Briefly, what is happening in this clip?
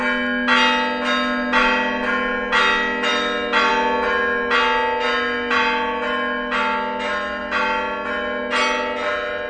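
Church bells ringing.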